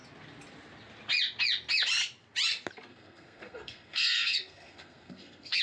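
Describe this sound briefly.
Alexandrine parakeet squawking: about a dozen loud, harsh calls, some single and some in quick runs of three or four, with quieter spells between.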